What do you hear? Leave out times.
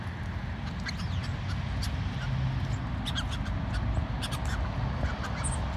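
Birds calling: short chirps and calls scattered through, some sharp and high, over a steady low background rumble.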